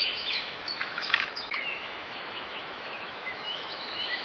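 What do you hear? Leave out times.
Several woodland birds singing and calling over a steady faint hiss.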